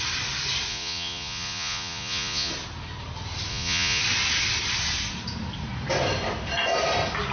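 Hissing spray in two long bursts, the second louder. It is followed by a short clattering knock with a brief ring, the loudest sound, about two-thirds of the way through.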